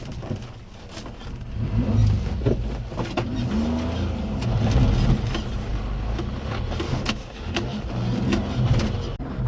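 Daihatsu Hijet Climber mini-truck's 660cc three-cylinder engine running under load, heard from inside the cab, revving up several times as the truck crawls over rough ground. Scattered knocks and clicks sound throughout.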